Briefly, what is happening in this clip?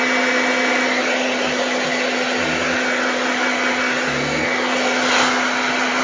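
Handheld hair dryer blowing steadily, its motor holding one even hum.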